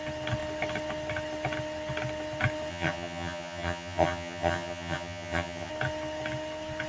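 Light, irregular clicks, two to three a second, from a computer mouse's scroll wheel as a page is scrolled, over a steady electrical hum.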